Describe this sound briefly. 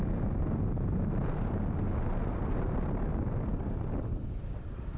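Yamaha R15 M motorcycle being ridden at speed: its 155 cc single-cylinder engine with heavy wind rushing over the microphone.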